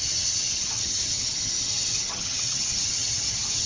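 VEX IQ V-Rex walking robot running forward, its single motor and plastic gear train giving a steady mechanical whir as the legs step.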